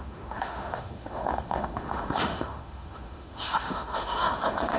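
A page of a hardcover picture book being turned by hand: a few soft taps and crinkles, then a denser paper rustle, loudest near the end, as the page flips over.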